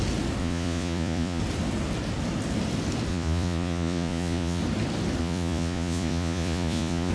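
Heavy rain hissing steadily, over the low, even rumble of a long freight train of empty red open box wagons rolling past behind a Class 66 diesel locomotive.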